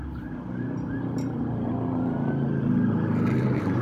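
A motor vehicle's engine running and growing steadily louder as it approaches. A siren begins to wail about three seconds in.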